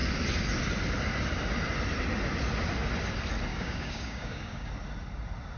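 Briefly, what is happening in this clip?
Freight train's container and steel-coil platform wagons rolling past: a steady rumble of wheels on rail with repeated clicks over the rail joints.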